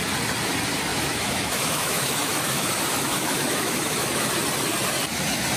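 Loud, steady rush of a small waterfall cascading over rocks into a pool, close to a phone microphone.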